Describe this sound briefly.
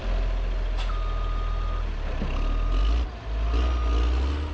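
Caterpillar 120H motor grader's diesel engine running steadily.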